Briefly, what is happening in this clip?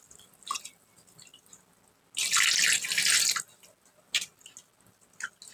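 Raw chicken pieces being washed by hand in a steel bowl of water: irregular splashes, squelches and drips.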